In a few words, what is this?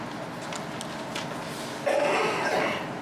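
cough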